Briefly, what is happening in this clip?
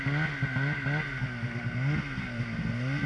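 Polaris snowmobile engine running under throttle while riding, its pitch rising and falling again and again.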